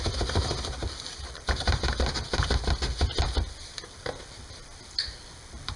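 Baking soda poured from a cardboard box into a plastic measuring cup: a dense run of small ticks and rustles for about three and a half seconds as the powder falls and the box is shaken, then a couple of light clicks.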